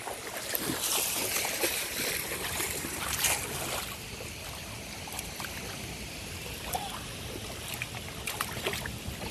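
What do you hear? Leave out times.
Wind rumbling on the microphone over the wash of shallow water at a sandy pool edge.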